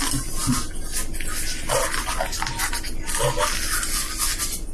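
Close-up eating sounds: chewing and crunching of breaded fried chicken, with irregular rustling of a paper sandwich wrapper.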